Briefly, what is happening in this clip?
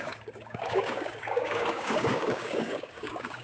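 River water splashing and sloshing in uneven surges as someone wades and scoops through the shallows searching for shrimp, with a few sharp knocks now and then.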